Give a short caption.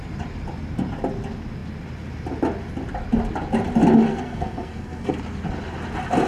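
Heavy diesel earthmoving machinery running steadily.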